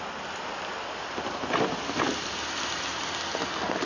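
Steady outdoor background noise with wind on the microphone, broken by a few short gusty bursts, two about halfway through and two more near the end.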